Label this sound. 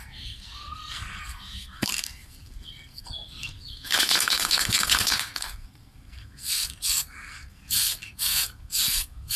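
spray can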